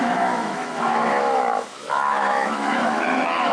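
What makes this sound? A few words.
cattle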